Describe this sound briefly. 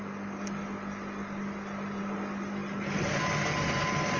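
Electric sewing machine running steadily as fabric is stitched, with a constant motor hum.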